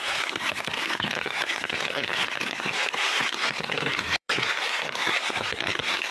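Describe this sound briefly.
Typhoon rain and wind: heavy rain pelting down in a dense crackle of drops, with irregular gusts buffeting the microphone.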